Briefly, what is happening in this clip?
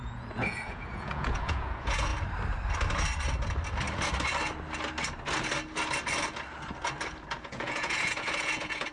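An empty metal hand truck rattling and clattering as it is wheeled over a wooden walkway and icy pavement, its wheels and frame knocking with every bump.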